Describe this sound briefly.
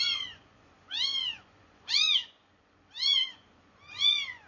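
A ginger kitten meowing over and over.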